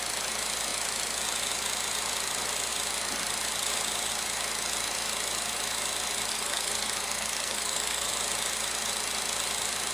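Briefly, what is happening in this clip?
16mm film projector running: a steady motor hum with the even clatter of the film mechanism, unchanging throughout.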